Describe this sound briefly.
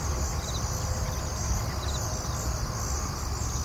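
Insects chirping steadily: a continuous high shrill with short chirps repeating at an even pace, over a steady low rumble.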